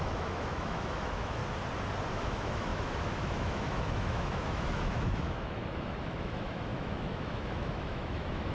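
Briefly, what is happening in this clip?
Sea surf breaking and washing up the beach, with wind rumbling on the microphone.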